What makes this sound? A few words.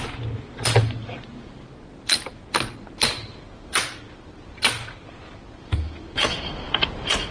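knife carving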